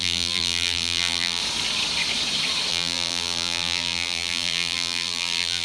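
Metal spoon pressing tomato pulp through a wire-mesh strainer, with wet squishing and juice trickling into a stainless-steel bowl, over a steady high hiss.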